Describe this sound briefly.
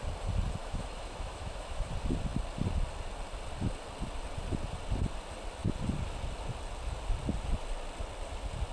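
Wind buffeting the microphone in irregular low gusts over the steady rush of a fast-flowing river's current.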